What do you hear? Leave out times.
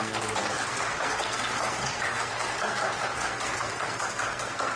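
Water splashing in a church baptistry as a person is immersed.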